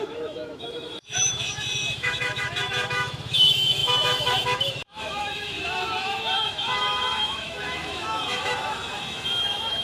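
A crowd of men shouting and cheering over several vehicle horns honking in steady tones, with the sound cutting off abruptly twice.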